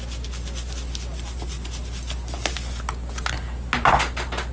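Light, fast clicking and scratching as pink salt is dispensed from a handheld container over a plate of food, then a few sharp, louder knocks about three and a half seconds in.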